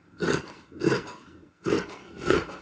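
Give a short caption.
Tailor's shears cutting through stretch velvet fabric.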